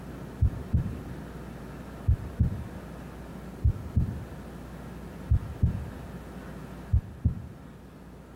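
A slow heartbeat: five double thumps (lub-dub), low and dull, about one and a half seconds apart, stopping near the end.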